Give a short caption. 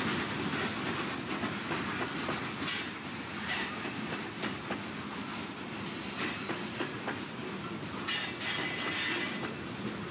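Loaded steel coal hopper cars of a long freight train rolling by on a curve. The wheels give a steady clickety-clack over the rail joints, with several bursts of high wheel squeal.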